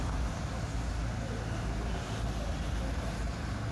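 A van driving past on a wet brick street: steady engine rumble and tyre noise.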